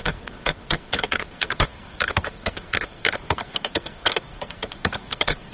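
Keyboard keystroke sounds simulated by the TypYo auto-typing software as it types text on its own: sharp clicks, several a second, in an uneven, human-like rhythm.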